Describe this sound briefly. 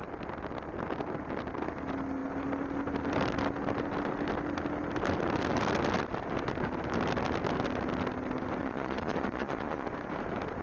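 Motorcycle engine running at road speed, its steady hum shifting a little in pitch, under wind rush on the microphone.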